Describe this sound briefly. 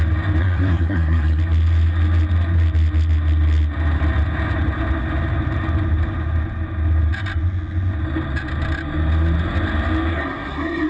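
Engine of a small off-road vehicle running under way through snow, its speed rising and falling a few times with the throttle, over a steady rush of wind noise.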